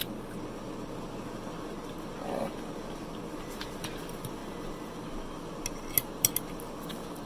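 Eating sounds: chewing with a few sharp clicks of a metal fork against the plate, clustered and loudest near the end, over a steady background hum.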